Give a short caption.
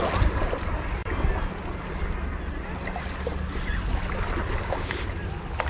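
Wind buffeting the microphone with a steady low rumble, while small waves lap and splash against the rocks with scattered short clicks and slaps.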